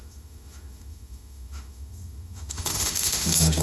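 Paper receipts rustling and crinkling as they are handled, faint at first and louder from about three seconds in.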